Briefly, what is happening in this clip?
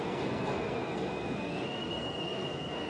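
R160 subway train running on the rails, with a steady rumble and long, high wheel squeals.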